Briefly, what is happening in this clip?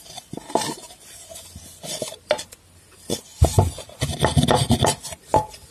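Wooden pestle knocking and rubbing against the inside of a painted wooden mortar as it is handled, giving irregular hollow clacks.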